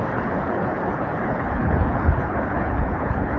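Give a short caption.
Fast-flowing muddy floodwater rushing down a street in a steady, loud torrent, with a few stronger low rumbles.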